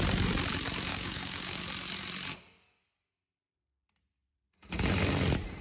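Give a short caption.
Cordless impact wrench hammering as it drives an aluminium dimple die into the sheet-metal pan of a plasma table. It runs in two bursts of rapid hammering.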